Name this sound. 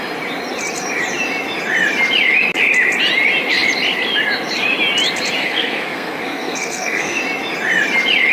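birds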